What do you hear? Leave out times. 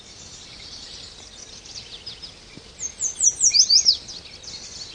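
Songbirds singing in spring woodland.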